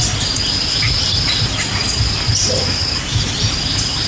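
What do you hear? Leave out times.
Outdoor ambience of small birds chirping.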